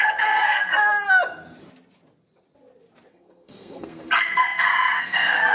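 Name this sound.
rooster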